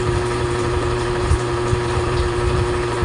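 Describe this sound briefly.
Steady motor hum with a constant tone that runs without change, with a few faint clicks.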